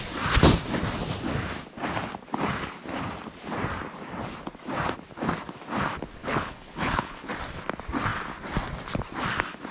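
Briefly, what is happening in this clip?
Footsteps of boots on thin new ice.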